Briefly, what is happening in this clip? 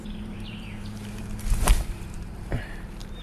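A disc golf forehand roller shot.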